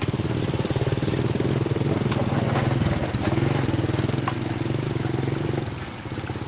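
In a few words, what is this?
truck engine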